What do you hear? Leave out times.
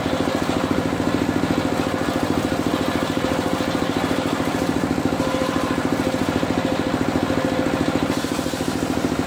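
Portable circular sawmill driven by a single-cylinder diesel engine, running steadily under load throughout.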